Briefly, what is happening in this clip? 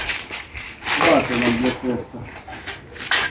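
Mostly quiet.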